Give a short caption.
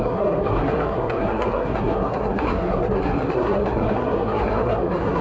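Chicago 'L' rapid transit train running along elevated track: steady running noise with the wheels clicking over rail joints.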